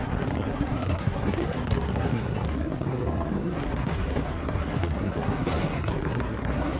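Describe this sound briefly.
Honda XR650L single-cylinder four-stroke engine running at steady road speed, mixed with heavy wind rush on the handlebar-mounted microphone.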